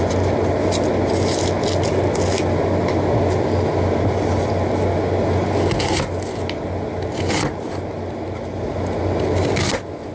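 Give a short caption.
Hand-preparing raw vegetables: a red onion peeled by hand and a small kitchen knife cutting onion and tomato, giving scattered scrapes and scratches and sharp knocks of the blade, over a steady low hum.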